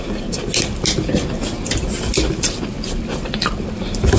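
A person chewing food close to the microphone: faint, with scattered soft mouth clicks and smacks about half a dozen times.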